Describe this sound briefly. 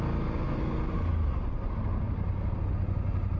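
BMW F850GS parallel-twin engine running as the motorcycle is ridden.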